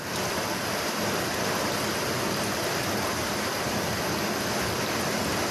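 Water rushing steadily along a narrow concrete irrigation channel.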